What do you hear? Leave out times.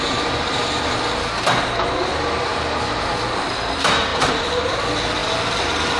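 Metal lathe running steadily while cutting a steel shaft.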